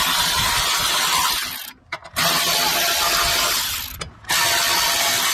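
Cordless electric ratchet running in three bursts of about one and a half to two seconds each, with short pauses between, spinning bolts out of a small engine's sheet-metal air-cleaner cover.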